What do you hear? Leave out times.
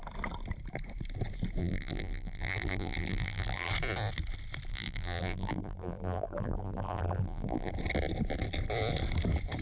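Clicks, knocks and rattles of crayfish being handled and stowed in a boat's esky.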